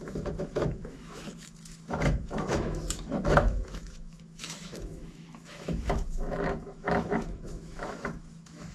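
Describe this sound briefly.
Rubber propane hose being pushed and worked through a freshly drilled hole in a log wall: irregular scraping, rubbing and light knocks of hose against wood.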